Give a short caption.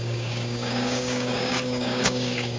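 Bissell vacuum cleaner running steadily with a hum and a high whine.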